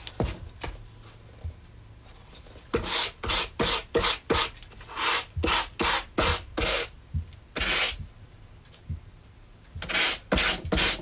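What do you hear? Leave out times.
Hand sanding with 320-grit sandpaper on a sanding block, bevelling the edge of a board.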